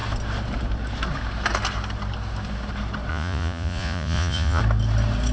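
Light metallic clinks and jangling over the steady low drone of a ferry's engines, the drone growing a little louder about four seconds in.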